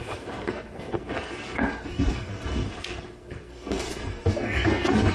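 Cardboard shipping box being cut open with a knife and its flaps pulled apart: irregular rustling, scraping and knocks of cardboard, busiest in the last two seconds.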